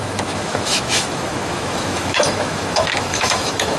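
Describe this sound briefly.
Hand socket ratchet clicking as valve cover bolts are run down and tightened.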